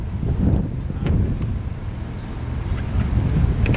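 Wind buffeting the microphone: an uneven low rumble, with a few faint clicks.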